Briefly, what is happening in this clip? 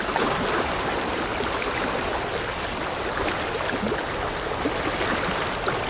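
Dental suction drawing off the ultrasonic scaler's water spray and saliva during tartar scaling.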